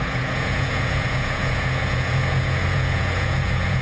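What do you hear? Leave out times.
BD-4 homebuilt light aircraft's piston engine and propeller running steadily at high power through the takeoff roll, liftoff and climb, mixed with a constant rush of air over the wing-mounted camera.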